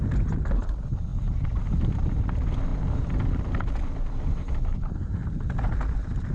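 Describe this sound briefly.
Mountain bike descending a rough dirt singletrack at speed: tyres crunching over gravel, stones and roots, with a steady rattle of chain and frame knocking on every bump, under a continuous rumble of wind on the camera microphone.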